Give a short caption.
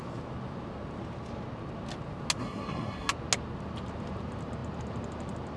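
Steady road and engine rumble inside a moving car's cabin.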